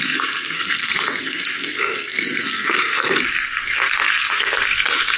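Slime fizzing and bubbling as it reacts with bath bomb powder: a faint, dense stream of small crackles and pops, with a few louder pops about three seconds in.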